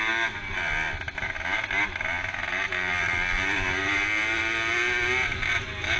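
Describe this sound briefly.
Motorcycle engine revving up and down over and over as it is raced across rough grass, heard from on board.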